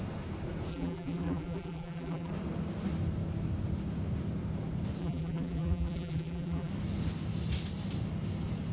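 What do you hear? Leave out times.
Passenger train coach rolling into its terminus station, wheels clacking over the track.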